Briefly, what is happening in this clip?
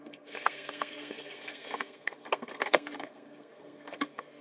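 Hands handling objects and wrapping.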